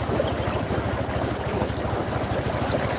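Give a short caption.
Steady rush of river water flowing over a shallow run.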